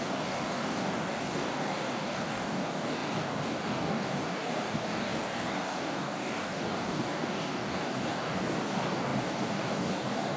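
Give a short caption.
Turkey River rock arch rapids running high after heavy rain.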